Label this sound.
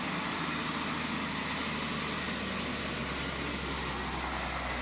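truck engine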